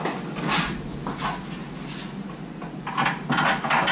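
Metal shovel-holder brackets being handled on a roof rack platform: a short scrape under a second in, then a quick run of scrapes and clacks near the end.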